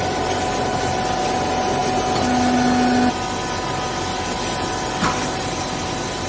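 Vertical hydraulic clothes baler's motor and hydraulic pump running with a steady hum. A louder tone builds for about a second and cuts off suddenly a little over three seconds in, and a single knock comes about five seconds in.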